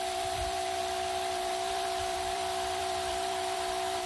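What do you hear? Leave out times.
A 12-volt water pump running with a steady electric hum while water sprays from a hose spray nozzle into a metal bowl.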